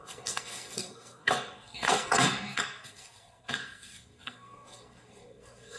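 Kitchen handling sounds: a handled wooden dough roller rattling and knocking as it is worked over the countertop, a cluster of sharp clatters about two seconds in, then a few lighter knocks.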